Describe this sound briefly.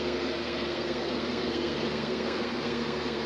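Steady loud drone of a heavy diesel engine running at a train standing beside the platform, with several steady hum tones and no change in pitch.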